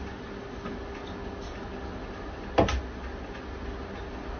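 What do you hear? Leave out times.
A few scattered knocks against wooden framing as a carpenter works with a spirit level on the studs.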